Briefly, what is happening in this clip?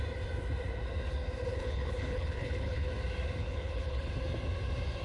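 Inside an E233-series electric train on the JR Chuo Line Rapid, running at speed: a steady rumble of wheels on rail with a motor whine held on one pitch.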